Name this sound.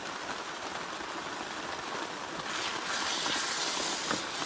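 rain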